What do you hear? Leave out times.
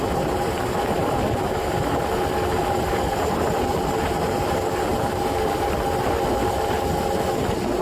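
Electric motor of a Razor 750 W e-bike whining steadily under way, several steady tones over a loud rush of wind and tyre noise.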